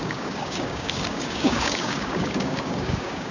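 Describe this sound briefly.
Water splashing and lapping around a small wooden rowboat as its oars dip and pull, with irregular small splashes over a steady wash, and some wind rumble on the microphone.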